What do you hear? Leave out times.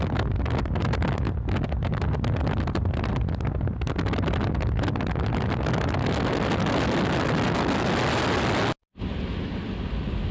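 Steady road and wind noise of a car driving along a highway, heard from inside the car.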